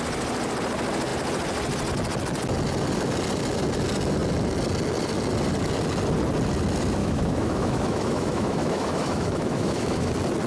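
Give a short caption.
Helicopter rotor and engine noise, loud and steady.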